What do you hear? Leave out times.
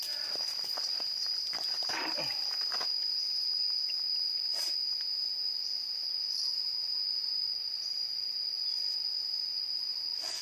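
Insects droning in one steady, unbroken high-pitched tone.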